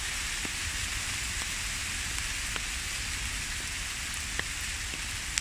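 Steady patter of rain falling through tree foliage, with a few separate drops ticking close by and a low rumble underneath.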